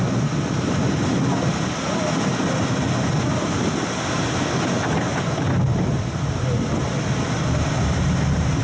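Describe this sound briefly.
South Shore Line electric multiple-unit commuter train running at speed, a steady rumble of wheels on rail with hiss above it, heard from inside the front car.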